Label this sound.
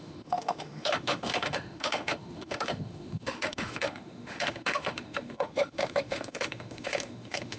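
pouring and cans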